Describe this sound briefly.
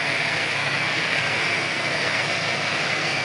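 New Holland tractor engine running steadily while the tractor pulls a plough along the furrow.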